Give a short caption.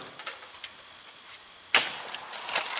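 Split firewood being thrown onto a trailer load piece by piece.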